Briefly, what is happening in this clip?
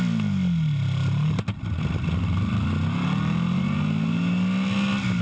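Engine of a small open-wheel formula-style car, heard on board.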